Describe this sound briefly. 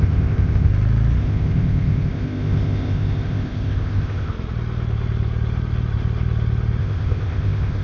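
BMW R1200GS Adventure's boxer-twin engine running on the move, a loud steady rumble whose pitch rises and falls with the throttle.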